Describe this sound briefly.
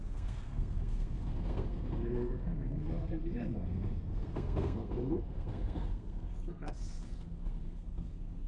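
Outdoor city background noise with a steady low rumble.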